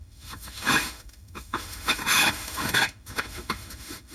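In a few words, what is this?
handling noises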